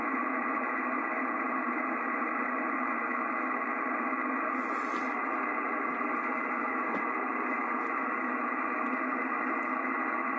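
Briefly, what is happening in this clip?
Steady hiss of shortwave band noise from an Icom IC-756PROII HF transceiver tuned to 7.086 MHz lower sideband, narrowed to the receiver's voice passband, with faint steady tones in it and no clear signal.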